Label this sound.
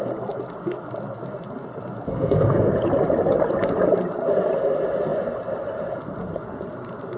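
bubbles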